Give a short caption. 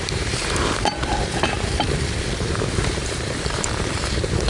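Wood fire crackling and food deep-frying in a pan of oil over the fire: a steady sizzle dense with sharp pops and crackles.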